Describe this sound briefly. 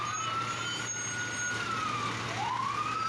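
Several fire engine sirens wailing at once, their pitches rising and falling and overlapping.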